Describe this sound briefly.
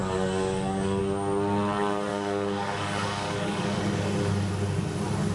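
Pilatus PC-6 Turbo Porter's turboprop engine running, a steady propeller drone under a thin high turbine whine that climbs slowly in pitch.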